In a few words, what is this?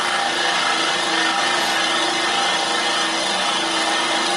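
wood lathe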